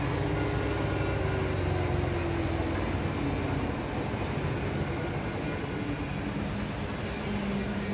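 TVS Apache RTR's single-cylinder engine idling in neutral, its speed slowly falling as the carburetor's idle screw is backed off toward a 1,000 rpm idle, the last step of setting the mixture.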